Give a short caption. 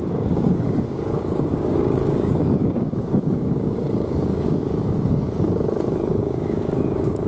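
A fishing boat's engine running steadily with an even, low drone.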